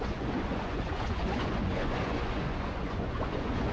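Steady wash of small waves against concrete breakwater blocks, with wind noise on the microphone.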